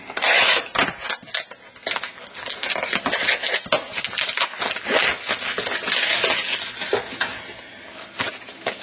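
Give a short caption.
Handling noise from a trading-card box being set up and opened: irregular clicks, taps and rustling of cardboard and packaging, with the camera knocked about as it is moved.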